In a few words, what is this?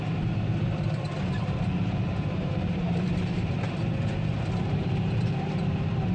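tractor engine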